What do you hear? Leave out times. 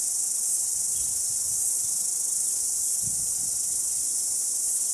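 Steady, high-pitched insect chorus that runs without a break, with faint low rumbles underneath.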